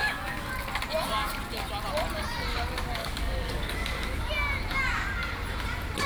伊通公園, Taipei City - Kids and parents
Kids play area, Holiday in the Park, Sitting in the park, Traffic Sound, Birds sound
Please turn up the volume a little. Binaural recordings, Sony PCM D100+ Soundman OKM II
Zhongshan District, Taipei City, Taiwan, 4 April